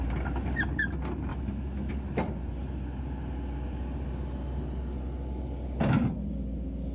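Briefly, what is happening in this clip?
Kobelco SK200 hydraulic excavator's diesel engine running steadily under working load as the machine digs. The engine is running cool, which the operator says keeps it working fast.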